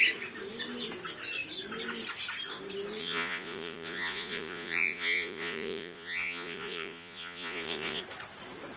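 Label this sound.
doves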